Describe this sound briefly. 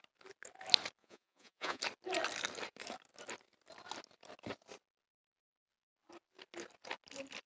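A man eating chicken and rice by hand: chewing with many short clicks and crackles, and fingers working rice on a banana leaf.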